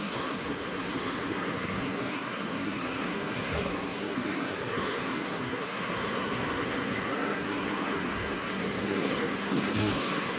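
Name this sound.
vacuum cleaner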